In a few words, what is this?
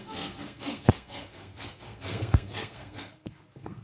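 hand saw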